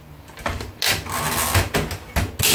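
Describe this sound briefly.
Olympia SM3 manual portable typewriter: a few clicks from the platen knob as the paper is wound in.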